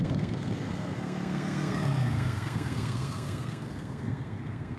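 A passing motor vehicle's engine, loudest about two seconds in, its pitch dropping as it goes by.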